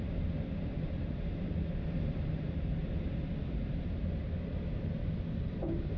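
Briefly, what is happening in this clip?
Steady rush of airflow in the cockpit of an L-23 Blaník glider in flight.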